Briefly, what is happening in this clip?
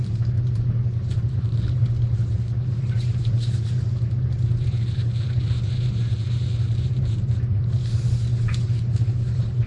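A steady low hum, with faint, irregular rustling and scraping as gloved hands twist a painted scintillator block on a photomultiplier tube.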